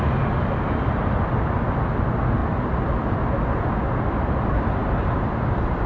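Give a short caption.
Steady city ambience: a constant low rumble of traffic and engine drone, with a police helicopter circling in the distance.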